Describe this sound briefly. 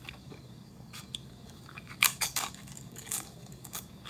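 A tortilla chip with salsa bitten and chewed.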